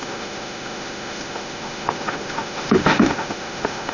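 Miniature dachshund chewing and licking at a piece of mandarin orange taken from a hand: scattered short wet clicks and smacks, with a quick cluster of them about three seconds in.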